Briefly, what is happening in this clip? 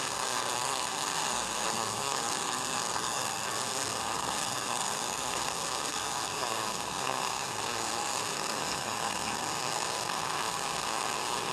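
ESAB Rebel 235 MIG welder running a steady arc along a corner seam, with a continuous, even crackle. It is feeding 0.035 wire under C25 shielding gas at 18.5 volts and 220 wire feed speed, settings in the short-circuit transfer range.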